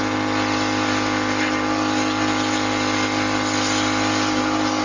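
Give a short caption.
Pressure washer's engine running at a steady pitch under the hiss of the water spray.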